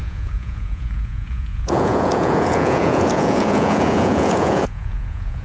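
Deep steady rumble. A burst of rushing noise starts abruptly about two seconds in and cuts off sharply just before five seconds.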